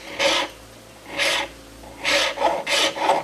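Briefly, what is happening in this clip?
Round file rasping back and forth across a wood-and-resin knife handle. Two separate strokes come first.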